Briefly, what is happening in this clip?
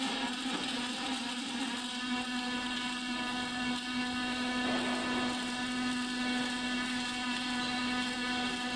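Robotic MIG welding arc burning continuously, a steady pitched buzz over a hiss.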